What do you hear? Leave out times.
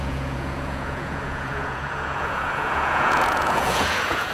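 A car driving past on a wet road over a steady traffic hum.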